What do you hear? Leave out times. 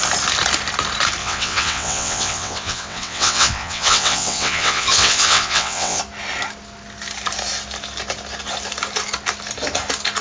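Crispy battered fried chicken being torn apart by hand and eaten close to the microphone: dense, irregular crackling and crunching of the fried coating, with wet tearing of the meat and chewing, over a faint steady low hum.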